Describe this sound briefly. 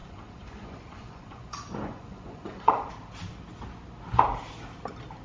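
Spoon knocking and clinking against a glass measuring cup while spooning oil into a sauce: a few soft knocks.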